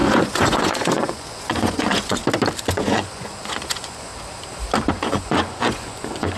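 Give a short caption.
Cured mortar being chipped and pried out of the ribbed underside of a plastic shower base with a hand tool: irregular runs of sharp knocks and cracking, with chunks breaking loose and short pauses between runs.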